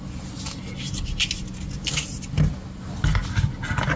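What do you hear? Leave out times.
Hands handling packaging in a cardboard box tray: light rustling and scraping.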